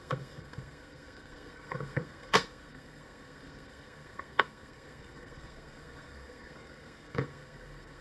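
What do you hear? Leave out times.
Kitchen knife cutting through a cucumber and knocking on a wooden cutting board: nine or so short, sharp knocks at uneven intervals.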